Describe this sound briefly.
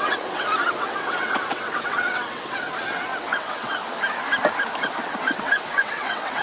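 A flock of geese calling.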